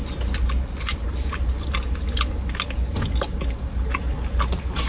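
A person chewing a bite of a hard, crunchy cookie dough protein bar with crisped rice pieces, giving scattered small crunches over a steady low hum. The bar is harder than it should be, which the eater puts down to it having sat on the shelf.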